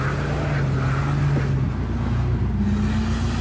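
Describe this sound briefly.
UAZ-469 off-roaders' engines revving hard in low gear as they work through mud and tall grass, the engine pitch rising and falling again and again.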